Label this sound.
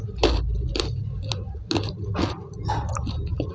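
chewing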